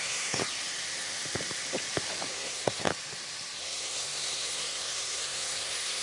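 Hot oil sizzling steadily as fish pieces fry in a pan, with a few light knocks of cookware in the first half.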